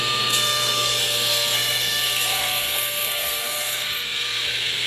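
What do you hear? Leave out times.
A woodworking power tool running and cutting through wood, with a loud steady hiss and whine.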